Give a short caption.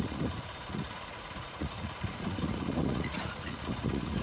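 Miniature railway locomotive giving one short toot as it departs.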